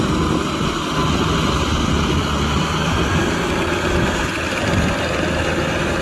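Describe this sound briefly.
Kubota M6040SU tractor's four-cylinder diesel engine running steadily under load while its rotavator churns through wet paddy mud.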